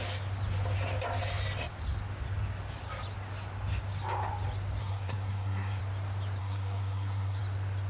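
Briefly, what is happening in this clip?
Outdoor ambience: a steady low hum under a faint, steady high-pitched insect drone.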